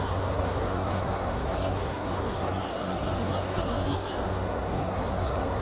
Morasko, Poligonowa Road - forest regularities
when listened to carefully despite the first impression of chaotic sound structure turns out to be rather organized. most birds sing in regular intervals.